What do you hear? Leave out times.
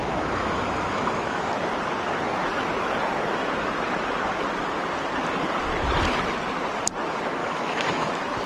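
Steady rush of a shallow, rocky stream flowing around the wader.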